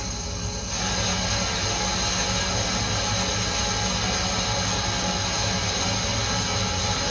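Water hissing as it rushes through the piping of a hydronic heating system being refilled, starting about a second in and then running steadily over a low hum. This is the refill that tests a newly fitted circulator pump's seals for leaks.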